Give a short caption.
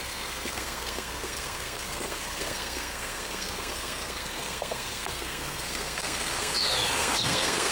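A songbird singing.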